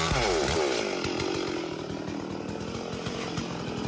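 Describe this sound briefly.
Stihl MS 440 two-stroke chainsaw cutting a felled tree trunk.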